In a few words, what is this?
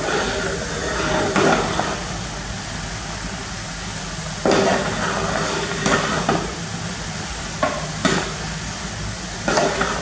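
ladle stirring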